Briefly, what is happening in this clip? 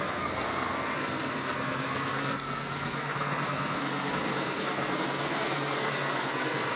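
Diesel semi-truck engines running steadily.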